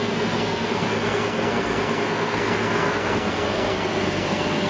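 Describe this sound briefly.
A truck engine running steadily at idle, with people talking around it.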